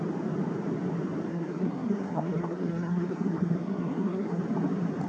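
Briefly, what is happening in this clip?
Rushing water of a river rapid pouring over a low weir step: a steady, low rush of white water.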